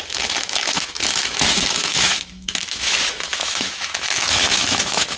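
A strip of small plastic bags of diamond-painting drills crinkling as it is handled and turned over. There is a brief pause a little past the middle, and the crinkling gets louder for a moment near the end.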